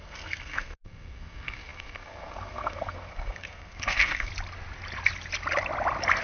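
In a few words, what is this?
water splashing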